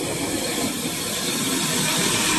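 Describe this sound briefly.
PESA SA135 diesel railbus arriving, its engine and running noise growing steadily louder as it draws up alongside the platform.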